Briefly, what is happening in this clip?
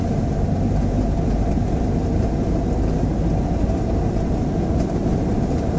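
Car driving, heard from inside the cabin: a steady rumble of engine and tyre noise, with a few faint ticks.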